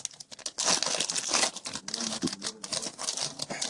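A Yu-Gi-Oh! Duelist Pack's foil wrapper being torn open and crinkled by hand: a dense, irregular crackling.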